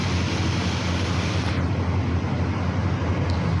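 A loud, steady rushing noise with a constant low hum underneath. The highest part of the hiss drops away a little under two seconds in.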